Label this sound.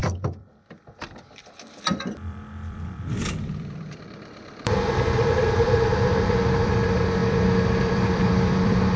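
outboard motor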